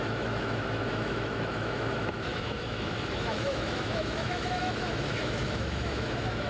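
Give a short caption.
Police trucks and vans idling with a steady engine hum, with voices in the background.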